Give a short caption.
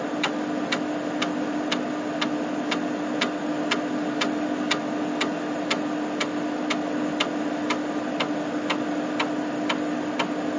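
5.25" floppy drive of an Epson SD-800 running a linear verify.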